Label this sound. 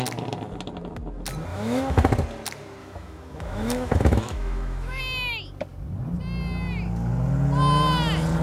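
car engine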